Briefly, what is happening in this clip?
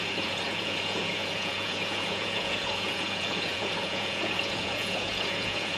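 Steady rushing water with a low, even hum from aquarium water circulation.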